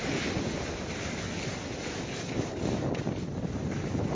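Wind buffeting a hand-held phone's microphone as the skier glides downhill, mixed with the hiss of skis sliding over packed snow.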